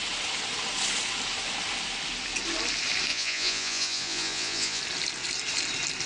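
Water poured from a bottle into a pan of frying chicken and potato curry, splashing and sizzling in the hot oil and masala, with more crackling from about halfway.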